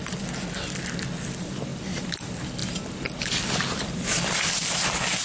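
Close-up chewing of a bite of French dip sandwich on a bread roll: soft chewing with scattered small clicks and one sharp click about two seconds in, then louder, crunchier chewing near the end. A faint steady hum runs underneath.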